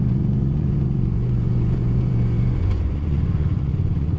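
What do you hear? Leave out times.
Steady low engine drone with a deep, even hum.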